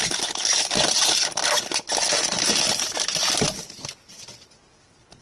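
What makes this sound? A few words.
foil wrapper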